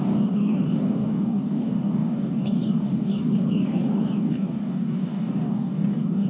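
Wild birds calling in short, chirpy phrases several times, over a steady low rumble.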